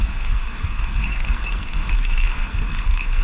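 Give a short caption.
Brompton folding bicycle being ridden: a steady rumble of wind on the microphone over tyre and road noise, with a few sharp clicks and rattles.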